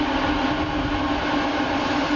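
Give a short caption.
Toyo Rapid Railway 2000 series electric train accelerating away from a station.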